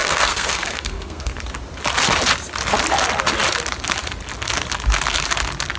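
Plastic packaging of a pack of braiding hair crinkling and rustling in irregular bursts as it is handled and turned over, dying away near the end.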